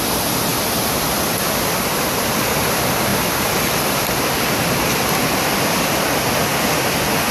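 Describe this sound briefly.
River rushing over rocks in white-water rapids: a steady, unbroken roar of water.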